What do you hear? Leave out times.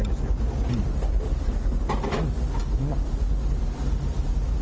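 Ramen shop background: indistinct voices over a steady low hum.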